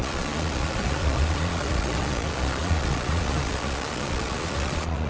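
Steady rumbling hiss of a metro station, with no distinct events, starting abruptly a moment in and giving way to a different background near the end.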